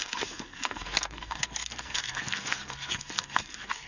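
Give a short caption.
Cardboard box and plastic packaging being handled and rummaged through, an irregular run of rustles, crinkles and small knocks.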